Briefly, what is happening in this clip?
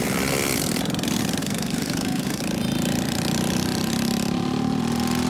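Motor vehicle engine running on the move amid road traffic, its pitch rising and falling.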